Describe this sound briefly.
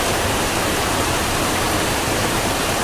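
Heavy rain pouring down steadily: an even, dense hiss that does not let up.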